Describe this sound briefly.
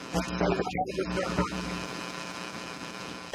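Steady electrical mains hum in the recording, a buzz with a long row of evenly spaced overtones.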